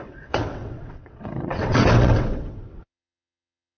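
A wooden door pushed open with a click, then swung and slammed shut, the slam the loudest sound, about two seconds in. The sound cuts off suddenly about a second later.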